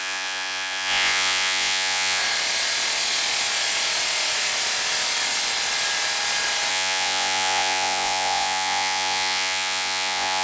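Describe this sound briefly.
Stone cross-cutting saw starts up suddenly with a steady whine of several tones.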